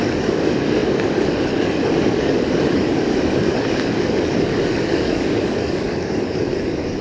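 Rushing white water of a mountain torrent, a steady rush heard close up as a runner wades through it.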